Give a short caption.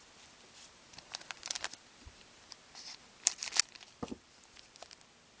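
Hockey trading cards being handled and sorted: quiet, scattered rustles and flicks of card stock.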